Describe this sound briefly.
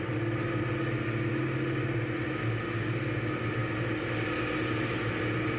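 Cat 615 elevating (paddle-wheel) scraper working: its diesel engine runs steadily under load while the elevator chains and flights churn soil into the bowl.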